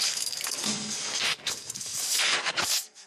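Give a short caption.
Loud, irregular rustling and rattling close to the microphone as the recording phone or camera is handled and swung about, with a jangle like keys.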